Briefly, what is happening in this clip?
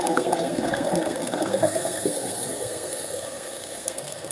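A scuba diver's regulator breathing, heard underwater.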